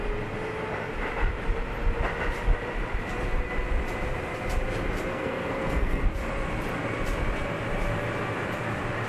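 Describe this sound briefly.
Keio 7000 series field-chopper electric train heard from inside the car: the traction motors and gears whine and rise slowly in pitch as the train picks up speed, over a steady rumble of wheels on rail.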